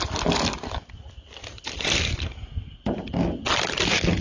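A plastic bag crinkling and a cardboard box being handled during unpacking, in irregular rustling bursts with short pauses.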